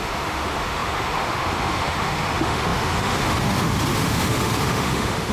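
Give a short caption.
Sea waves surging over rocks: a steady wash of surf.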